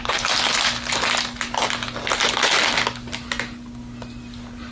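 A Maltesers snack packet crinkling as it is handled and opened, in a run of irregular crackles that stops a little over two-thirds of the way through. A faint steady hum sits underneath.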